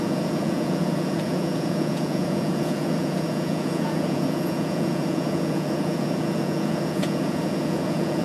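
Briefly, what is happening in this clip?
Steady mechanical hum inside a parked airliner's cabin, the aircraft's running systems giving a low drone with a thin high whine above it.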